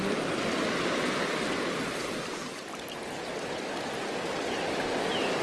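Mountain stream flowing over a stony riverbed: a steady rush of water that dips a little about halfway through and builds again. A few faint short falling chirps near the end.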